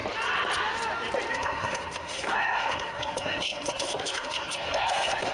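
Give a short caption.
A soft tennis rally: the soft rubber ball is struck by rackets and bounces on the hard court in a run of sharp pops, with players' voices calling out several times.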